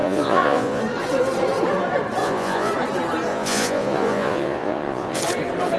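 Photographers' camera shutters firing in short rapid bursts, most clearly about four seconds in and again near the end, over the steady chatter of a press line.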